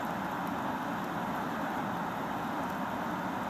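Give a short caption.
Cars passing one at a time on a wet road, three passes each rising and falling, with tyre hiss.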